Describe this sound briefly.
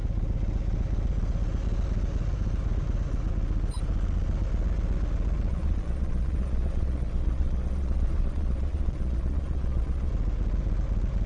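Motorcycle engine idling with a steady low rumble.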